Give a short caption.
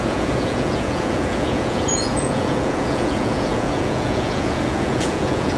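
Steady machinery rumble throughout a dairy barn, with a few sharp metallic clanks from a wheeled wire-mesh calf cart being pushed and handled.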